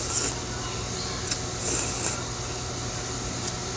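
A person slurping pho rice noodles: a short slurp right at the start and another about two seconds in, with a few light clicks, over a steady low hum.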